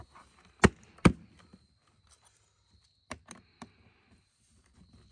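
Two sharp plastic snaps about half a second in, then a few lighter clicks a couple of seconds later, as the side access cover of a Westinghouse iGen2500 inverter generator is pressed shut and fastened.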